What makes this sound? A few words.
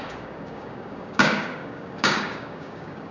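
knocking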